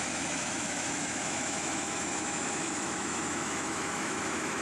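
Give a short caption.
Engines running steadily: a beach-launch tractor and a ski boat's twin outboard motors driving out through the surf, under the steady rush of breaking waves.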